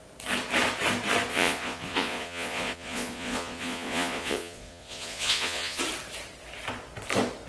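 Gold slime heavily loaded with mica powder being kneaded, folded and pressed by hand on a tabletop: sticky squishing and crackling in quick irregular bursts, with the slime full of trapped air bubbles.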